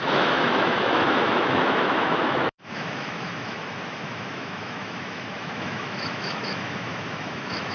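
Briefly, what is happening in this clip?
Steady rush of a fast river running over rocks.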